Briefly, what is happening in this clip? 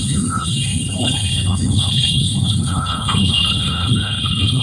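Street traffic ambience: a steady low rumble of motorcycles and auto-rickshaws on the road.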